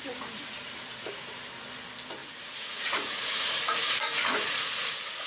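Onions and tomatoes sizzling in a pot on a gas stove while a spatula stirs and scrapes against the pan. The sizzling grows louder about halfway through.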